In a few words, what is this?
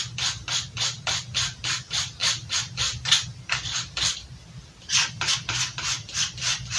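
knife sharpener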